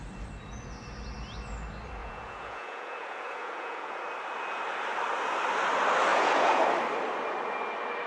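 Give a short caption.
Fokker 100 airliner's twin Rolls-Royce Tay turbofan engines passing low overhead on landing approach. A broad jet rush swells and fades several times, with a thin engine whine that slowly falls in pitch.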